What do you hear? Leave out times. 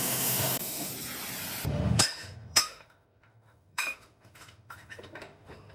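Oxy-fuel cutting torch hissing steadily as it cuts through a steel pipe, with a steady low hum underneath.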